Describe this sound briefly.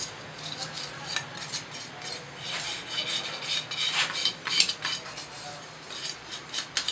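Metal tongs and a steel blade scraping and clinking against the steel casting flask and a freshly cast aluminium piece as it is dug out of the casting sand.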